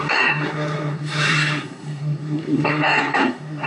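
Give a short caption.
Metal weight plates on a single dumbbell clinking and rattling as it is swung up and lowered in repeated reps.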